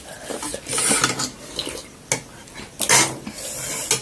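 Spoons and forks clinking and scraping against bowls of noodle soup while eating, a few sharp clinks with the loudest about three seconds in.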